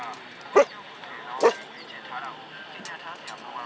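A dog barking twice, about a second apart, over a busy background of short chirping calls.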